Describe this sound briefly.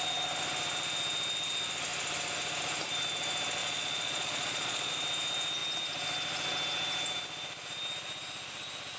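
Small portable generator engine running steadily under load, with the high whine of a handheld electric power tool running off it.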